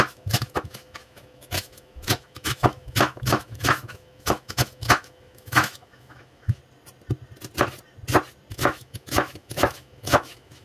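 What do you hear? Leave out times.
A chef's knife chopping onion on a plastic cutting board.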